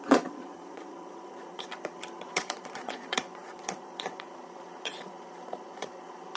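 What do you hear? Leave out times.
A metal spoon clinks and scrapes in a stainless-steel bowl as grated raw pumpkin is seasoned and tossed, with a few sharper knocks against the rim.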